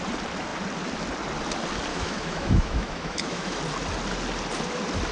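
Creek water running steadily over a riffle, with a brief low thump about two and a half seconds in and a light click shortly after.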